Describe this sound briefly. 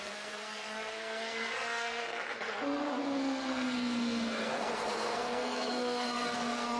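Race car engine at full throttle accelerating out of a hairpin, its pitch climbing and dropping back again and again as it shifts up through the gears.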